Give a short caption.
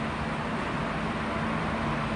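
1988 Okuma MC-4VA vertical machining center running: a steady mechanical hum with a low, even tone under a wash of noise.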